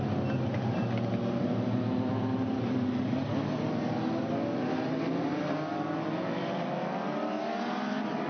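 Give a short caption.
Several Legends race cars lapping together, their small four-cylinder Yamaha motorcycle engines revving up and down in overlapping pitches that keep rising and falling as the cars go round.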